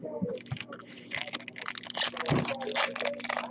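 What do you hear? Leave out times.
Foil wrapper of a Topps Chrome trading-card pack crinkling as it is torn open by hand.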